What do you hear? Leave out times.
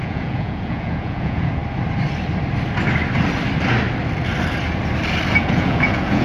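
Trenes Argentinos diesel locomotive 319-237 (class J16) drawing slowly past.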